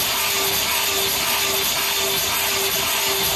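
Two battery-powered leaf blowers, an EGO 56V and a RYOBI 40V brushless, running flat out while zip-tied to an office chair that they spin around. They make a loud, steady rush of air, with a tone that swells and fades about twice a second.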